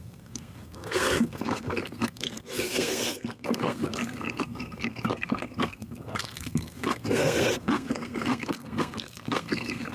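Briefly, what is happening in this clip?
Close-up eating sounds: Chapagetti black-bean instant noodles slurped in several loud pulls, between stretches of wet chewing and the crunch of napa cabbage kimchi.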